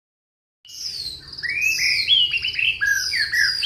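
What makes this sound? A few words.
bird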